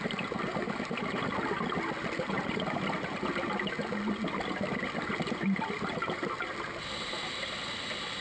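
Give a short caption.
Scuba diver's breathing through an open-circuit regulator underwater.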